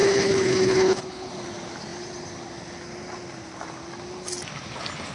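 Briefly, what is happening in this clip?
Vehicles driving past on a loose gravel road: tyre and engine noise with a steady drone.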